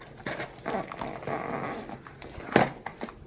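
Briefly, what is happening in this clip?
Packing tape on a cardboard box being slit and torn open with the blade of a small titanium key-shaped multi-tool, a blade that is not razor sharp. Scattered clicks and taps on the cardboard, with two longer spells of rasping tearing and scraping.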